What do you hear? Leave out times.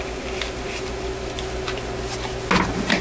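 Light clicks and taps of small parts and tools being handled on a workbench.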